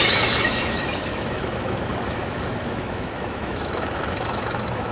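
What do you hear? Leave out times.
Diesel locomotive hauling a train of carriages past at a distance.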